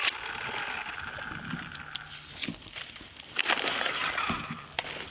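Friction-powered plastic toy dump truck pushed over dirt and dry leaves, its flywheel whirring in two spells, with small clicks and crunches from the wheels and ground.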